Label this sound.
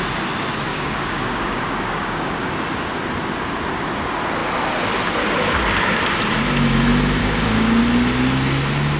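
train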